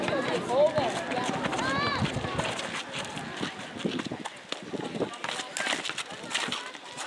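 Netball players shouting calls to each other during play, mostly in the first couple of seconds, then quick footfalls and shoe scuffs on the asphalt court as they run.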